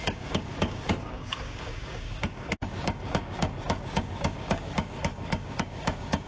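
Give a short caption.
Power hammer forging a red-hot steel cleaver blank.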